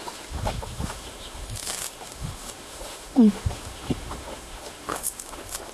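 Chickens clucking close by, with one loud, short squawk falling in pitch about three seconds in, over small clicks of fingers picking apart fried salted fish.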